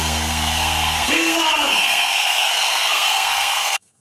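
Live band holding a final sustained chord that stops about a second in, then a voice calling out with a falling pitch over a large festival crowd cheering, which cuts off suddenly at the end.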